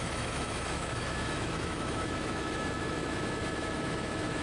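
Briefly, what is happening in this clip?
Eurocopter AS350 B3 helicopter in flight, heard from inside the cabin: the steady, loud whine of its single turboshaft engine, with several high tones held over a low rotor rumble and a constant rush of air.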